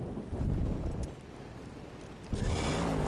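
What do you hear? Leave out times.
Two-stroke paramotor engine restarted in flight with its pull starter: wind noise while gliding with the engine off.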